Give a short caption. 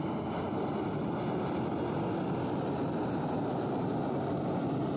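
Boeing 747-400's four turbofan engines at takeoff power as the jet climbs out past the listener: a loud, steady rumble with a hiss on top.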